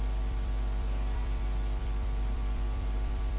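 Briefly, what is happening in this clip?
Steady electrical mains hum, a low buzz with many overtones, plus a thin high steady tone: the background noise of the recording setup. No other sound.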